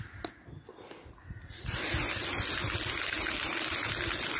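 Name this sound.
spray can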